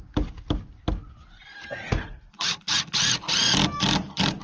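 A few sharp knocks as a wooden board is set against the coop wall, then a cordless drill driving a screw into the board in several short runs, its pitch bending as the screw bites.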